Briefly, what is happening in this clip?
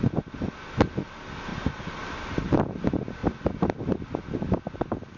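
A steady mechanical hum, like an idling engine, runs throughout.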